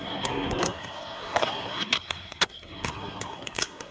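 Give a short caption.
Skateboard wheels rolling on concrete, with sharp clacks and knocks scattered throughout from the board's tail popping, the trucks hitting the ledge and landings.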